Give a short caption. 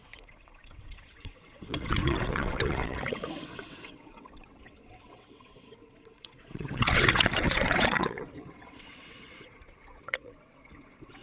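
Scuba diver breathing on an open-circuit regulator, heard underwater.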